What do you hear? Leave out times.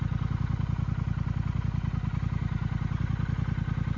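2022 Triumph Speed Twin's 1200 cc parallel-twin engine idling steadily.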